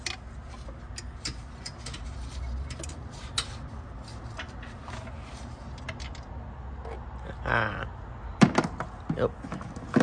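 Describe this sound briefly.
Scattered light metallic clicks and clinks of hand tools and parts being handled around a car's engine.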